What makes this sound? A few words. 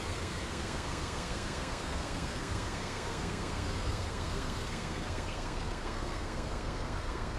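rushing noise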